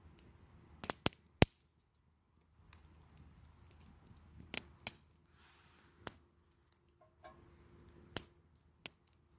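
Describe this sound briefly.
A knife cutting and peeling a raw vegetable held in the hand: irregular small cuts and clicks, a few sharper than the rest.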